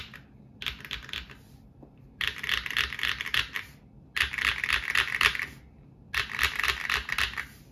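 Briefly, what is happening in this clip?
Mechanical keyboard typing: a GAS67 with PE foam mod, lubed KTT Red Wine linear switches on 48g springs and GMK Arctic clone OEM-profile keycaps.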